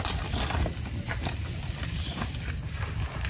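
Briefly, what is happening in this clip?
Steady hiss of cooking on a portable gas camp stove, with a few light clicks of utensils on a pot and plate.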